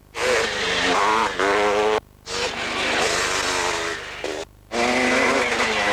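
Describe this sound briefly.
500cc two-stroke motocross bikes racing past, engines revving up and down with each gear and throttle change.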